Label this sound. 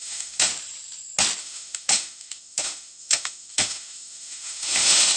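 chopping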